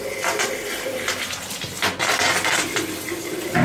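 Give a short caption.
Water from a hose running into the open cells of a lead-acid battery to flush out the old acid and sludge, with frequent light clicks and clatter as the hose is worked over the plastic case.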